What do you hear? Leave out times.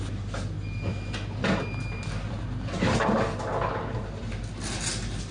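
Cardboard boxes being knocked, shoved and dragged about by a dog nosing through them: irregular thuds and rustles.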